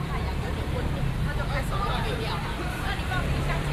國慶黃昏市場, Banqiao Dist., New Taipei City - Evening market
in the Evening market, Traffic sound
30 April, 17:03